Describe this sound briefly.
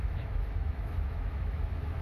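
Inside the cabin of a 1958 Edsel Citation under way: a steady low rumble of engine and road noise.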